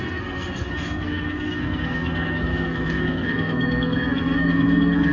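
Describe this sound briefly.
N scale model locomotive running on the layout.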